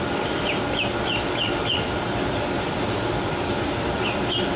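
Blue Runner duckling (blue Indian Runner duck) peeping: a run of five short, high peeps, about three a second, a little after half a second in, then two more near the end.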